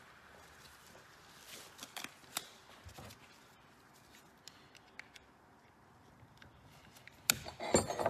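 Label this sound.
hand tools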